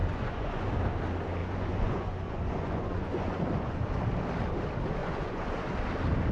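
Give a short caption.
Strong wind buffeting the microphone over the steady rush of sea water and waves at the bow of a sailboat under way.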